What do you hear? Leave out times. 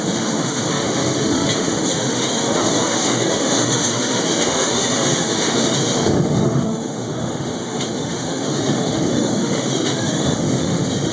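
Rain falling through a thunderstorm.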